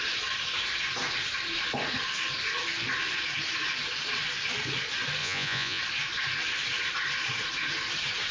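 Steady sizzling hiss of oil heating on a gas stove, with a few faint taps as cut potato sticks are dropped into a bowl by hand.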